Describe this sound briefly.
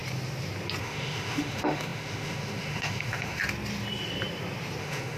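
Scattered short clicks and crinkles of a plastic mayonnaise squeeze pouch being handled and squeezed over toast in a pan.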